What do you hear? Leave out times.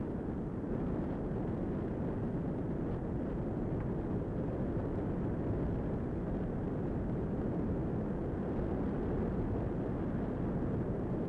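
Loud, steady wind rumble buffeting the microphone of a camera riding on a moving bicycle.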